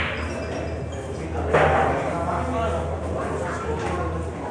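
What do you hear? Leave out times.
Pool balls clicking: a cue tip striking the cue ball and balls knocking together.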